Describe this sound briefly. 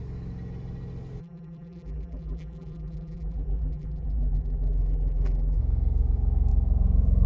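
Dodge Stealth twin-turbo's 3.0-litre V6 idling steadily.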